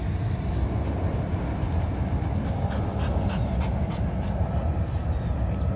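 A dog panting over a steady low rumble of wind on the microphone.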